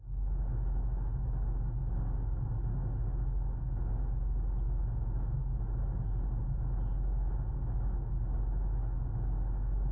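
Outboard motor running steadily, pushing a small boat along; loud and unchanging.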